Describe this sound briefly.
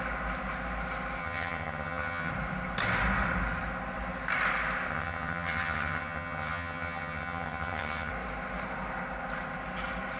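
Ice hockey play in an indoor rink: a steady background hum broken by several sharp, echoing knocks of pucks and sticks against the ice and boards.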